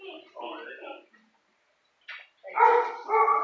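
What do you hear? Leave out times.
Dogs barking in a shelter kennel: several loud bursts of barking with sharp starts and short gaps between them.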